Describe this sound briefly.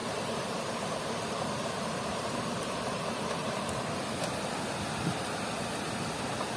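Steady rushing noise of water pouring through a weir's sluice gates, with a couple of small clicks.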